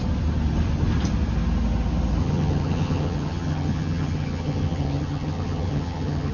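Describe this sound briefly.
Steady low rumble of a moving metro carriage heard from inside.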